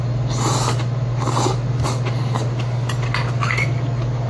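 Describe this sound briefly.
Mealtime eating sounds: a metal spoon clicking and scraping against a stainless-steel rice bowl now and then, with chewing, over a steady low hum.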